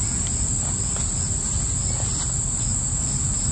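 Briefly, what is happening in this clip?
A steady, unbroken high-pitched insect chorus, with a faint low rumble beneath it.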